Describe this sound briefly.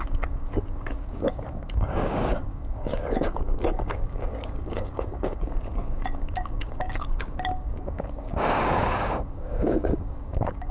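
Close-miked eating of wontons in chili-oil soup: chewing and biting with wet mouth smacks, and broth sipped from the bowl in a few longer noisy draws.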